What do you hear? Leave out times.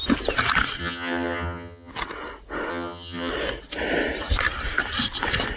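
Rustling and crackling of dry twigs and needle litter on a forest floor as a hand picks mushrooms, with a few sharp snaps of twigs.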